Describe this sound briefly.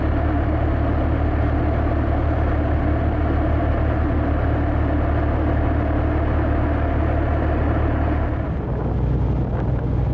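A river boat's engine running with a steady low drone.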